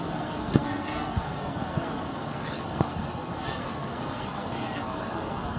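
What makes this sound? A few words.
crowd voices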